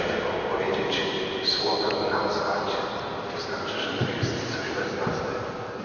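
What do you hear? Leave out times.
Speech, spoken quietly and echoing in a large church.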